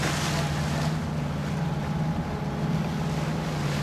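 A fishing vessel's engine running steadily as a low, even hum, under wind and sea noise, with a short rush of wind in the first half second.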